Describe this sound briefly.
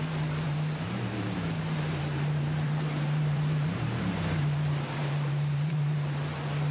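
Jet boat engine running hard through whitewater rapids, a steady low drone that briefly rises in pitch and drops back several times, over the loud rush of the rapid's breaking waves.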